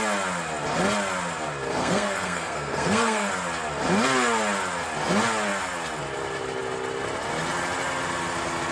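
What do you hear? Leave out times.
Suzuki RGV Gamma 500's two-stroke V4 racing engine idling.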